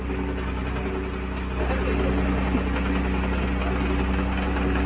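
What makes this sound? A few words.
boat engine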